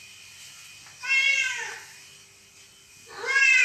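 Cat meowing twice: two drawn-out meows that rise and fall in pitch, about a second in and near the end, the second louder.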